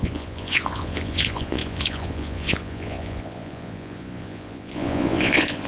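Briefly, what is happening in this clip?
Close-miked eating sounds: a person chewing, with many crisp crunching and clicking bites, while eating raw wild berries and liver curry with rice.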